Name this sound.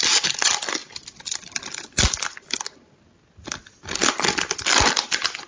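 card pack wrapper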